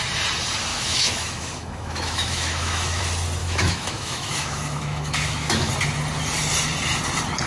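An engine running steadily at a low pitch, stepping up to a somewhat higher pitch about halfway through, with a short knock just before the change. Rakes and screeds scrape faintly over wet concrete.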